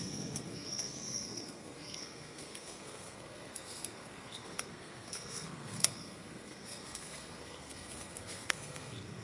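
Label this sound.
songbird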